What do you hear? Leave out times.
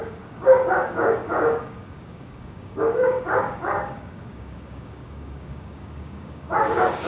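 A dog barking off and on in about six short bouts, each a quick run of barks.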